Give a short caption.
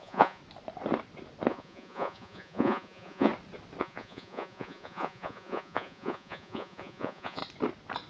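Crunching and chewing of bitten-off pieces of a block of white chalk, close to the microphone.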